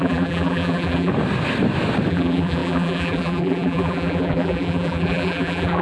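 Steady wind rush on the microphone mixed with road and engine noise from a motorcycle riding in traffic.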